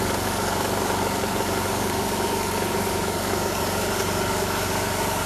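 Small petrol engine of a portable high-pressure washer running steadily after being started, an even hum with no change in speed.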